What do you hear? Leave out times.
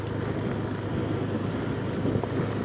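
Motorcycle engine running steadily while riding, over a rush of wind and road noise.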